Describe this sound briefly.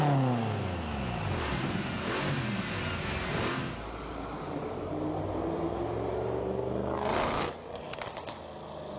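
A BMW M6 convertible's engine is revved repeatedly through its quad exhausts, pitch rising and falling.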